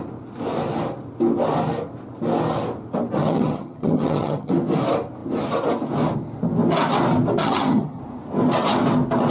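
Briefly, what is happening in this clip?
Body filler being shaved by hand with a cheese-grater file (a Surform-type rasp), rough-shaping the filler over a wheel arch with repeated scraping strokes.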